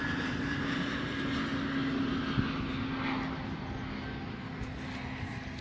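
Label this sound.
airplane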